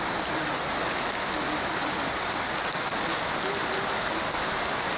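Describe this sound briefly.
Steady rain falling, an even hiss with scattered sharp ticks of nearby drops.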